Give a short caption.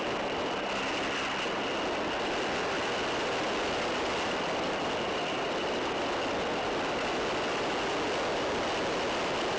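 Motorcycle riding at road speed, a BMW R 1200 GS Adventure's boxer twin, heard from a camera mounted low beside the rear wheel: mostly steady wind and tyre rush.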